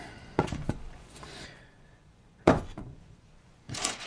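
Handmade test leads with plastic banana plugs being handled and set down on a desk: several separate sharp clacks and rattles, about half a second in, near the middle, and in a cluster near the end.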